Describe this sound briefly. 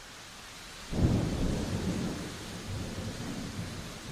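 Steady rain falling, with thunder.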